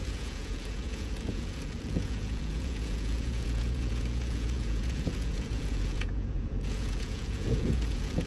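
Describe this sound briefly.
Rain hitting a moving car, over the steady low rumble of the car and its tyres on the wet road.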